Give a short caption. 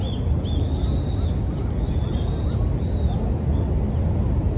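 City park ambience: a steady low background rumble.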